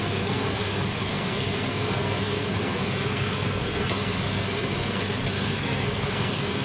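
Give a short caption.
Hot oil sizzling steadily around floured cubes of liver deep-frying in a pan, over a steady low hum.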